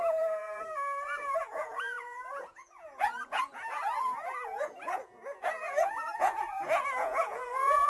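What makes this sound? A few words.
coyote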